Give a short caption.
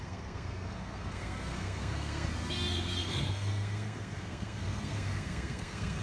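A motor vehicle's engine rumbling steadily, echoing in a concrete tunnel.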